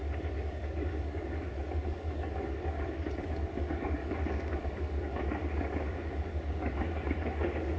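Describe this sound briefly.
Diesel locomotive engine running as a train draws near, growing gradually louder.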